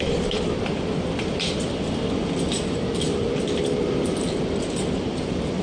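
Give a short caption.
Metal parts of a JX-28 jet chisel clicking and clinking as its bundle of steel needles and needle supporter are handled and fitted by hand.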